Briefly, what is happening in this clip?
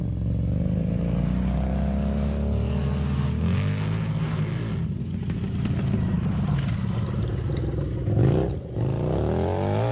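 750cc Harley-Davidson V-twin flat track motorcycles revving hard and backing off as they are ridden around a dirt oval, the engine pitch rising in repeated sweeps.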